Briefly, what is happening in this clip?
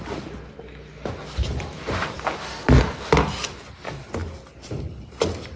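Irregular knocks and thumps.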